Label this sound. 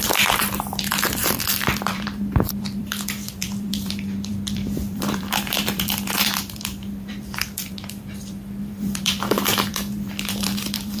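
plastic wrapper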